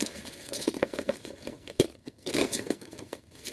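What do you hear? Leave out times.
Plastic packaging crinkling and rustling in a run of irregular bursts as a parcel's contents are unwrapped by hand.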